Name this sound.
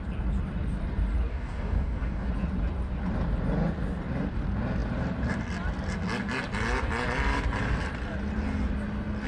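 race car engine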